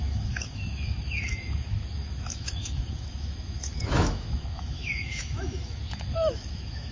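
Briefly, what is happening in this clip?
Outdoor ambience of steady, high-pitched insect chirring.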